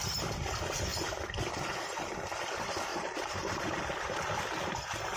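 A pair of bullocks and a wooden plough wading through a flooded, muddy paddy, their hooves and the plough sloshing and splashing in water and mud.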